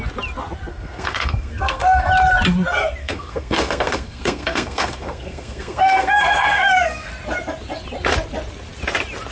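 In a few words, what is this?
rooster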